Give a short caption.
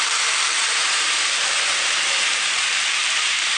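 Märklin model freight train of tank wagons rolling past on the track.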